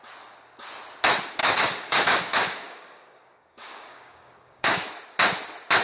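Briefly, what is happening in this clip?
AR-style rifle fired in quick strings of shots, each report with a short echoing tail.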